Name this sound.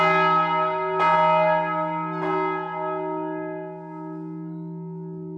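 church bell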